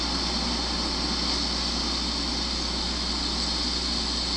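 Steady background noise: a constant hiss with a low, unchanging hum underneath.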